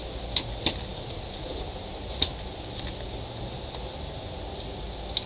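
A few sharp clicks and light knocks from laptop parts being handled on a workbench, two close together near the end, over a steady low hum.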